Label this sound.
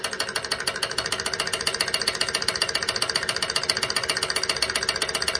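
Stirling engine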